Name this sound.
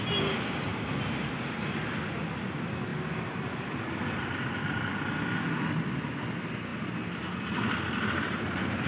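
siren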